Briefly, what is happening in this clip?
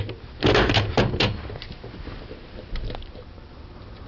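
Punch-down tool seating and cutting wires in a 66 punchdown block.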